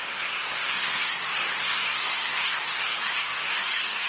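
OO gauge Bachmann Class 20 model diesel locomotive and its tank wagons running past on the track: a steady rushing hiss of wheels and motor, with a faint regular pulse.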